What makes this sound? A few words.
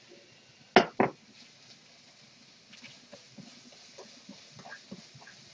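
wok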